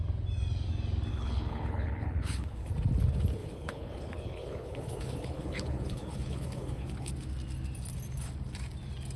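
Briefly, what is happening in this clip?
Birds calling outdoors.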